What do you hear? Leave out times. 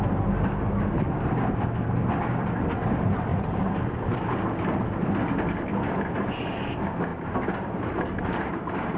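Auto-rickshaw engine running while under way, with the cab rattling and clattering steadily over a very bumpy road.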